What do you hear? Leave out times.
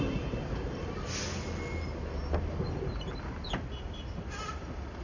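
City bus running at a stop with a steady low engine rumble, two short hisses of air from its brakes and doors, and a few clicks as the doors open.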